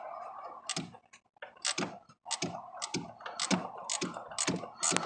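Ratcheting wrench clicking as it is swung back and forth to work a fitting in the engine bay: a string of sharp clicks, about two a second and uneven, with a dull knock under some of them.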